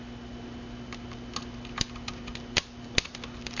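Scattered light clicks and taps of small screws and plastic parts being handled in a plastic parts tray on a workbench, about seven sharp ticks spread irregularly, over a steady low hum.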